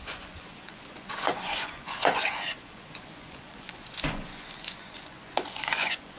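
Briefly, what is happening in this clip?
A table knife scraping and clinking against a stainless steel bowl as fish paste is scooped and pressed into fried beancurd puffs.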